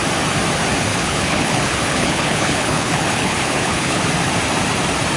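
Waterfall and rocky stream cascade rushing steadily.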